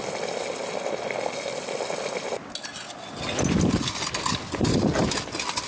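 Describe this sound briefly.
Steady hiss of a camping stove's flame under a lidded cooking pot.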